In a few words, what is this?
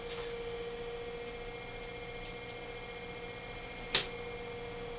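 potter's wheel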